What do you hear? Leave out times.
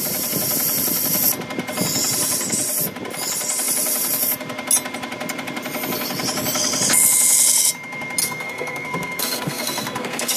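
Woodworking power tools running on wood, with the tool sound changing abruptly several times.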